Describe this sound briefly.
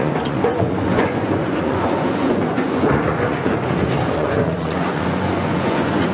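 Cat 352F XE excavator working, its Cat C13 diesel engine running steadily under load, with scattered knocks and scrapes of the bucket in rubble.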